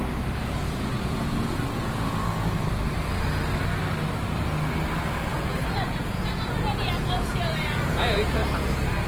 Gongyuan Rd., Luodong Township - traditional market
Walking in different neighborhoods, Walking through the traditional market, Traffic Sound
Sony PCM D50+ Soundman OKM II
27 July, 10:45